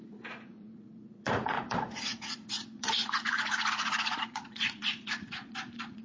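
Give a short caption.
A knife scrapes shredded cheese off a wooden cutting board into a frying pan.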